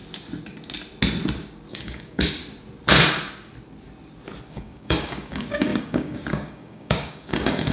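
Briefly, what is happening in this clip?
Skateboard parts being handled on a tabletop: a scatter of sharp clicks and knocks as Bones Swiss steel bearings, Bones STF urethane wheels and an Independent bearing press are picked up, fitted and set down.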